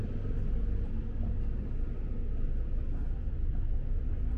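City street noise: a steady low rumble of road traffic, with no distinct single event.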